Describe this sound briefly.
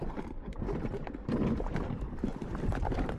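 Irregular knocks and clatter as a dirt bike is paddled slowly over rock, boots and tyres striking the stone, over a steady low rumble.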